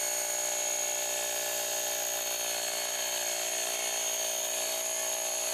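Small battery-powered portable air pump running steadily, a steady motor whine, as it tops up the air pressure in a hand-pump sprayer bottle so the bottle keeps spraying without hand pumping.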